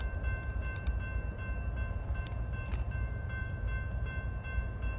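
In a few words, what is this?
train horn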